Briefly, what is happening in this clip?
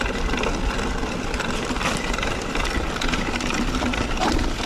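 Mountain bike being ridden on a trail: steady tyre and drivetrain noise over a low rumble.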